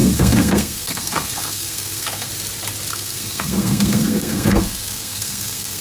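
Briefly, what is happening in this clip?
Chicken pieces frying skin-side down in a pan, a steady sizzle.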